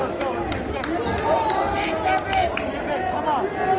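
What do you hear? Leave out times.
Many voices talking and shouting in a large echoing gymnasium, with scattered thuds.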